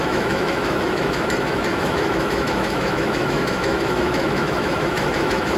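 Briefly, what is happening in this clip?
Steady mechanical hum of a running motor, even and unchanging throughout.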